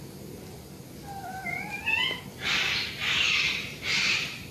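A cat's wavering, slightly rising meow a little over a second in, followed by three short hisses as the orange kitten and the grey cat face off.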